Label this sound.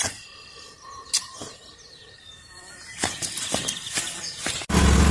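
UTV engine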